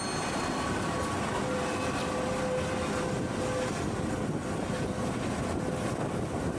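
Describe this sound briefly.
Trieste–Opicina tram running on its track, heard from inside the car.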